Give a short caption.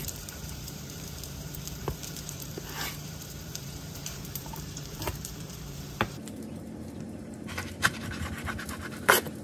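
A green garlic and egg pancake sizzles faintly in a frying pan. It gives way to a knife cutting the pancake on a wooden cutting board.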